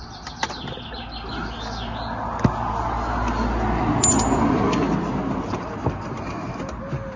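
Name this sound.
birds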